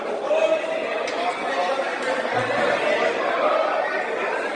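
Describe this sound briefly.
Indistinct chatter of several people talking in a large hall, with no one voice clear.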